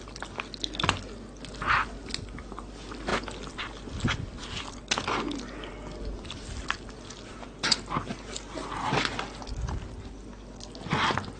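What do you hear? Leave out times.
Close-up eating sounds of koshari: wet chewing of the rice, pasta and lentils, with irregular crunches and mouth clicks all through.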